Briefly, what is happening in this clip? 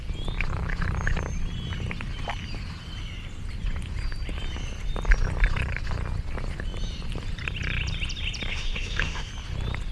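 Orange tabby cat purring close to the microphone, a continuous low rumble with scattered small clicks.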